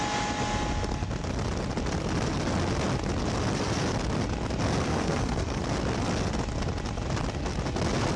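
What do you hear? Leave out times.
Ski-Doo snowmobile running along the trail at speed, its engine and track noise mixed with wind rushing over the microphone.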